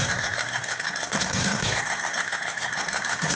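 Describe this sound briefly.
Model Witte single-cylinder stationary engine running on test.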